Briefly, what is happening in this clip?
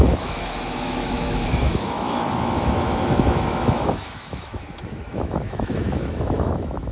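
Outdoor air-conditioner condenser units running, including a brand-new Concord unit: a steady low hum with fan noise, its strength changing several times as the microphone moves from unit to unit.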